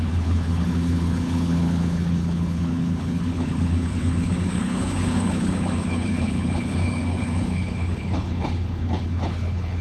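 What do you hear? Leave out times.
Class 221 Super Voyager diesel-electric train pulling away from the platform, its underfloor diesel engines running under power with a steady low drone, and a faint high whine rising in pitch as it gathers speed.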